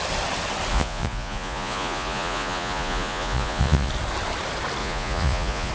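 Shallow creek running over stones in a small riffle: a steady rush of water, with a few low bumps near the middle.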